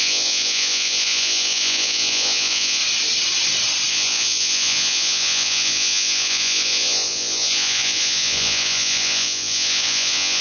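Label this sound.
compressed air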